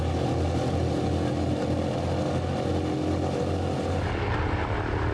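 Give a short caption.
Boeing B-29 Superfortress's four Wright R-3350 radial piston engines running steadily and loud, propellers turning as the bomber taxis on the ground.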